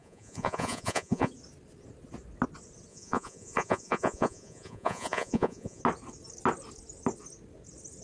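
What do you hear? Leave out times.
Knife chopping hard-boiled eggs on a bamboo cutting board.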